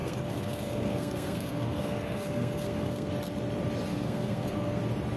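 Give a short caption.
Steady mechanical drone of glass bangle workshop machinery, with a constant hum tone running through it.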